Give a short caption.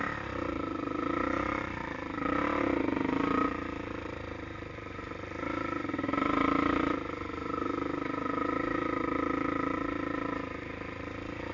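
Off-road vehicle engine revving up and easing off again and again as it is ridden over a dirt trail.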